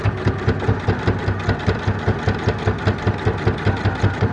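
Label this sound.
sewing machine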